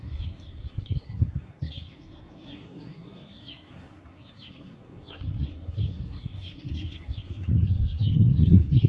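Small birds chirping over and over, short high notes that slide downward. Under them runs an irregular low rumbling noise that grows loud from about seven and a half seconds in.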